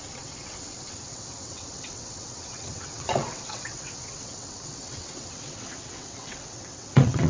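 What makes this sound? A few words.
siphoned fuel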